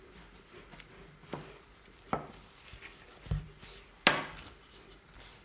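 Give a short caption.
Sharp knocks of chopping strokes on a kitchen board.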